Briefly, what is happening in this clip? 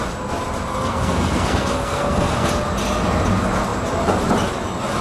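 Tram running on its rails: a steady rumble of wheels and running gear with a thin whine held near one pitch.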